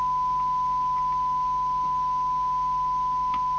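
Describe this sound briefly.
A steady 1 kHz test tone from the Eurosonic ES200 handheld CB radio's loudspeaker: the demodulated tone of the signal generator's test signal, used while the receiver's detector is being aligned.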